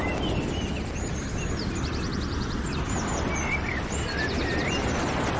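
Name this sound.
birds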